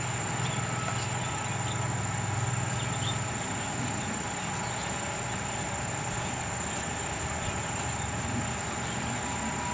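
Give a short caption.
Steady insect chorus, a continuous high buzz with a fast, even pulse.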